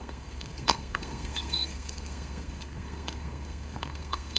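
Leopard gnawing on impala bones: scattered crunches and cracks, one sharp crack about a second in and the loudest cluster near the end.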